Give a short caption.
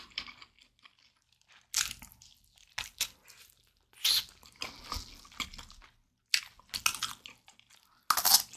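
Close-miked chewing and biting of a roasted jerk-style chicken leg: wet mouth clicks and smacks in irregular bursts.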